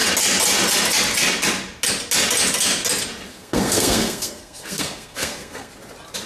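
Pliers working the aluminum fins and guard off the copper pipe of a baseboard heater element: quick runs of sharp metallic clicks and snaps, with one heavier knock near the middle and fewer, fainter clicks after it.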